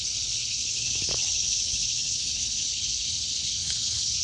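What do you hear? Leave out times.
Cicadas droning in a steady, continuous high buzz.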